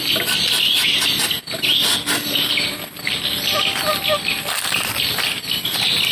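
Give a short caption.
Birds chirping and trilling in the background, with a few sharp clicks now and then.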